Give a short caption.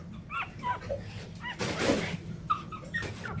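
Newborn miniature pinscher puppy squeaking and whimpering.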